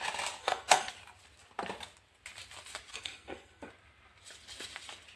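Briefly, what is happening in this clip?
Paper and thin card of a tea advent calendar rustling and tearing as its door is opened.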